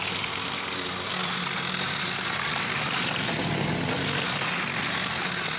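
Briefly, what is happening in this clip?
Gasoline walk-behind lawn mower running steadily while cutting long grass.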